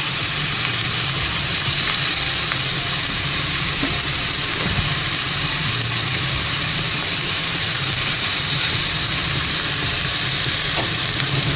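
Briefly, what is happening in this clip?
Skin-on chicken pieces sizzling in a dry non-stick frying pan with no oil added, frying in their own rendered fat, a steady hiss with a few light taps as wooden chopsticks turn the pieces. Under it runs the low, steady hum of the kitchen exhaust fan.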